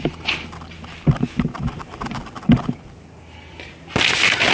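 Light clicks and knocks of metal tools and parts being handled on a workbench, with one sharper knock about two and a half seconds in. Near the end comes a burst of rustling handling noise.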